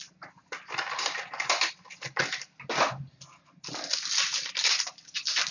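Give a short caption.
Hockey card box and pack being torn open by hand.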